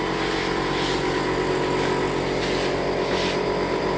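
Steady machine hum with a few short soft hisses, about a half, two and a half and three seconds in.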